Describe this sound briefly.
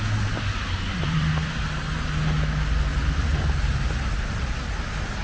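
Road traffic on a snowy street.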